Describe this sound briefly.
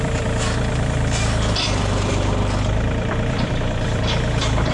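Engine of a digging machine running steadily, with a steady whine over it and scattered sharp clunks and rattles while dirt is scooped.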